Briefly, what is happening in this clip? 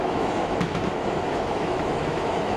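New York City Subway train running at speed through a tunnel, heard from inside the front car: a steady rumble of wheels on rail.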